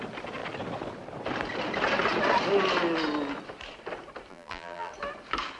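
Horse-drawn covered wagon arriving and pulling up: a dense rattle of hooves and wheels that swells about a second in, with a falling cry over it near three seconds, then scattered separate clops and knocks near the end as it comes to a stop.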